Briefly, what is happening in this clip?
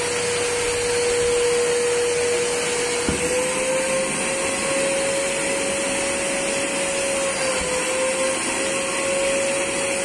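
Fisch MB-20 wet/dry vacuum running in carpet-shampoo mode, with both its suction motor and spray motor on. It makes a loud, steady motor whine that drifts slightly up and down in pitch several times.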